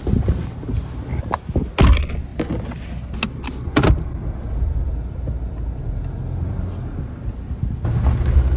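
Car driving slowly along a rough, muddy dirt track, heard from inside the cabin: a steady low rumble of engine and tyres, with a series of sharp knocks and rattles in the first half, the loudest about two seconds in. The rumble grows louder near the end as the car picks up speed.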